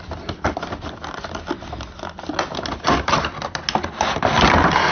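Cardboard box and clear plastic packaging being handled and opened: scattered small clicks and rustles, then a louder rustling burst near the end as the plastic insert comes out of the box.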